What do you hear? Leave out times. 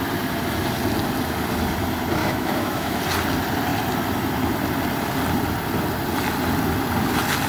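Toyota LandCruiser 200 Series crawling slowly over rocks under Crawl Control, which works the throttle and traction control to hold a steady creeping pace. Its engine and driveline run low and steady, with a few faint knocks.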